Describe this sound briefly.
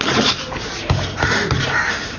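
Crows cawing, with several sharp clicks and knocks scattered through.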